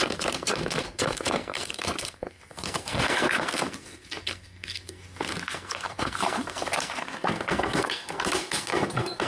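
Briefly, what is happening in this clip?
Shears snipping through a stiff clear plastic clamshell package, the plastic crackling and crinkling as it is cut and pulled apart.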